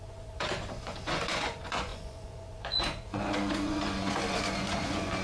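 Plastic knocks and clunks as the plunger is pushed down the feed chute of a Philips masticating juicer, then, about three seconds in, a steady low hum starts as the juicer's motor and screw run.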